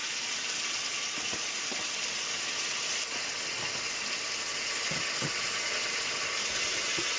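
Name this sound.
water tap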